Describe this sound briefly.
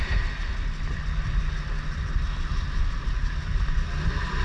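Wind buffeting the camera's microphone, a gusty low rumble, with faint background murmur.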